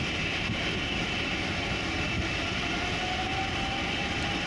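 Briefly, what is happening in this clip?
Jet engines of an Air France Boeing 777-200ER running with a steady high whine.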